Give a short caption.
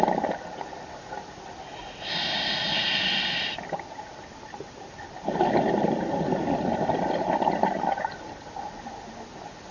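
Scuba diver breathing underwater: two long, low, rough exhalations with bubbles.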